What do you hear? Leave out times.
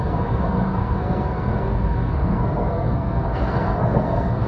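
Running noise of an E4 series Toki shinkansen heard from inside the carriage just after departure: a steady low rumble with a faint hum over it.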